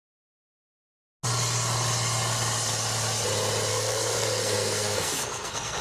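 Case International tractor's diesel engine running flat out under heavy load, dragging a pulling sled. It starts suddenly about a second in and holds loud and steady, with a higher tone joining about halfway.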